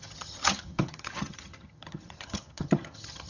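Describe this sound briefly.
Plastic packaging crinkling and rustling as a new laptop is unwrapped from its plastic sleeve.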